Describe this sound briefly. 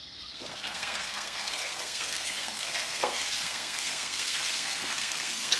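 Water from a garden hose spraying into the steel cooking chamber of a cabinet smoker and splashing and running off.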